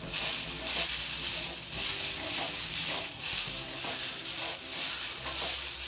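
Chopped onion dry-roasting in a hot steel kadhai, hissing as it is stirred and turned over with a slotted spatula that scrapes across the pan, starting about half a second in.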